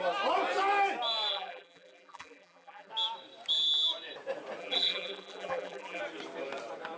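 Footballers shouting on the pitch while a referee's whistle sounds four short blasts, the longest about three and a half seconds in, signalling a stoppage in play.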